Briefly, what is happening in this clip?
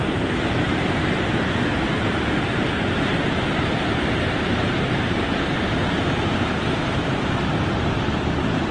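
Waterfall and rapids rushing through a narrow rock gorge.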